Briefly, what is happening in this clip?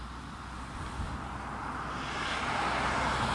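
A vehicle passing.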